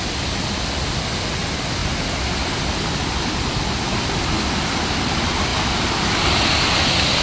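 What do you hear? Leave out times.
Waterfall: water rushing steadily over rock ledges and through the channels of a rocky river cascade.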